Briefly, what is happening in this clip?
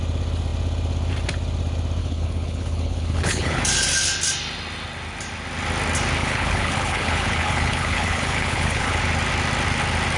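Small lawn-mower engines of a zero-turn mower and its front-mounted saw-blade cutter running steadily.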